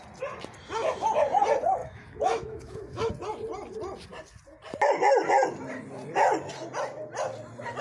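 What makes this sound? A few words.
dog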